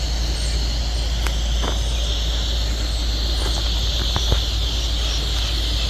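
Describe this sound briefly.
A steady high-pitched insect chorus trilling continuously, with scattered light footsteps and small crunches underneath.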